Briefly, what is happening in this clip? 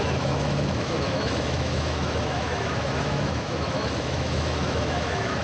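Zolfe GTC4 sports car engine running at low speed, a steady low engine note as the car rolls slowly, with faint voices of people around it.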